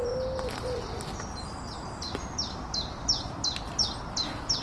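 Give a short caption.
Woodland birdsong fading in.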